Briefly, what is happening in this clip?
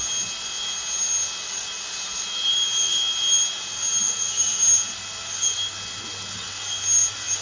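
High-speed dental handpiece whining with thin high-pitched tones that swell and fade unevenly as its bur cuts the labial face of an upper front tooth for a crown preparation.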